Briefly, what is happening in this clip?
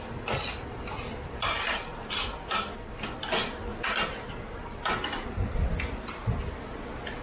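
Metal forks and spoons clinking and scraping against plates as several people eat.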